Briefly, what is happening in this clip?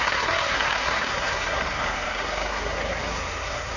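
1967 IHC 423 tractor's diesel engine running, mostly at a steady idle, its note shifting a few times as the tractor is moved about.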